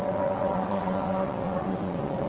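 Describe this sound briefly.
A motor hums steadily, growing louder throughout, its pitch rising slightly.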